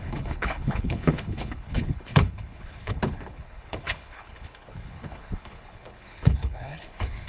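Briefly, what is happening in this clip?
Parkour runners' hands and feet striking wooden decking and plywood walls while vaulting: a string of irregular knocks and thuds, with low rumble underneath.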